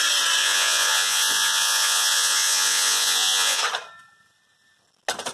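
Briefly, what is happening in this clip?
Handheld power saw cutting through a scrap wooden board.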